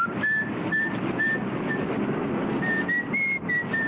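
A series of short, high whistled notes, about two a second, climbing in pitch at first and then holding near one pitch, over a steady noisy background.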